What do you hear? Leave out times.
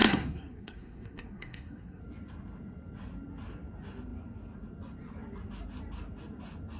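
Paint marker tip scratching and tapping on paper as an area is coloured in.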